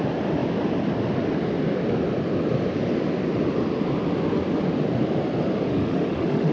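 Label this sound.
water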